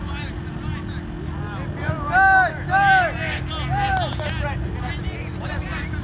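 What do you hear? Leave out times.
Soccer players shouting short calls to each other during play.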